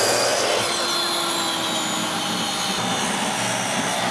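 A power saw running steadily with a whine while it cuts PVC trim board.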